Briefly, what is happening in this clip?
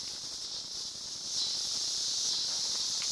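Insect chorus, a steady high-pitched buzzing hiss that swells and eases slightly, with a few light clicks and knocks scattered through it.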